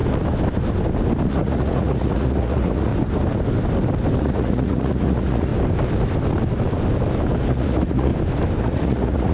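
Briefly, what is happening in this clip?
Steady, loud wind noise buffeting the microphone, a low rumbling hiss with no breaks.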